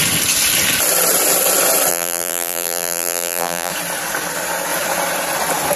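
Kitchen faucet running a steady stream of hot water, first splashing into a stainless steel sink, then pouring into a plastic tub as it fills.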